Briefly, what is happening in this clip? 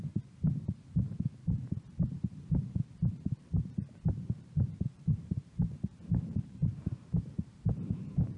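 A woman's heartbeat recovering after a workout: a steady, regular lub-dub pulse of low thuds.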